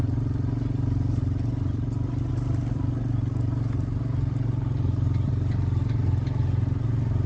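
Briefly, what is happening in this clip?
New Holland combine harvesting soybeans.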